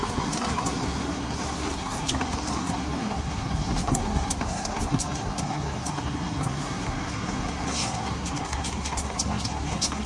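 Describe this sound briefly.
Miniature crawler bulldozer's diesel engine running steadily under a continuous rapid clatter of tracks and stone as it pushes and spreads rock.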